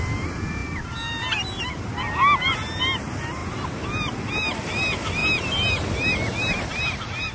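Gulls calling: long drawn-out cries at first, then a long run of quick, evenly repeated laughing notes, about three a second, over a low rumble of surf.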